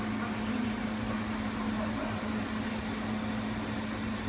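Fiber laser marking machine running while it marks: a steady electrical hum with a strong low tone and fan noise, unchanging throughout.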